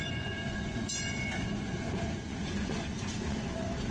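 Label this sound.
trolley car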